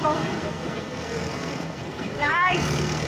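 A group of people's voices outdoors over a steady background rumble, with one voice calling out briefly about two seconds in.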